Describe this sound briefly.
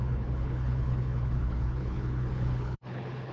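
Yamaha 250 outboard motor running steadily at trolling speed, a low hum under rushing wake water.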